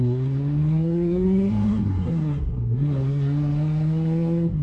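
Straight-piped Ford Falcon AU straight-six, heard from inside the cabin, revving up under hard acceleration. The pitch rises for about two seconds, drops at a gear change, rises again, and falls off near the end. This is a full-throttle test of fuel supply from a newly fitted Walbro 255 fuel pump, and the engine pulls without stuttering.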